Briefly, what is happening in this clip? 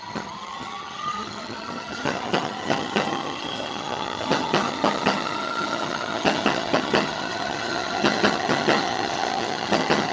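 Subway train pulling out on a far track: its traction motors whine up in pitch while the wheels click regularly over rail joints.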